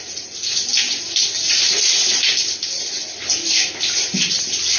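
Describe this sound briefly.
Water poured from a plastic mug over long hair and splashing down, with irregular splashes and drips as hands rinse the wet hair.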